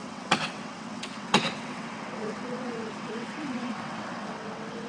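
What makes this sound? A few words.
tree chopping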